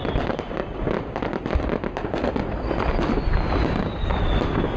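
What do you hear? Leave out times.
A fireworks display going off in a dense barrage: rapid, overlapping bangs and crackling bursts with hardly a gap.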